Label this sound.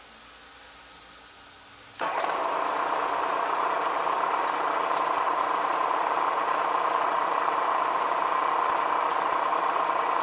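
milling machine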